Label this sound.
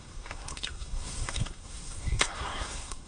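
clicks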